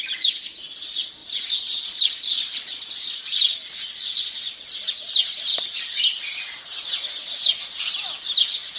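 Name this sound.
birds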